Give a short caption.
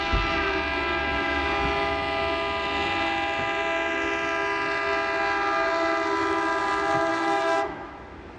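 Diesel locomotive horns.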